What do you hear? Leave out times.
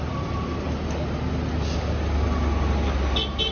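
Heavy container trucks' diesel engines labouring at low speed up a steep wet hairpin, a deep steady rumble with tyres hissing on the wet road.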